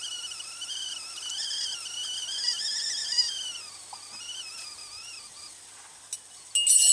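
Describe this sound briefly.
Steel stovetop kettle whistling on a small wood-fired camp stove, several high pitches at once.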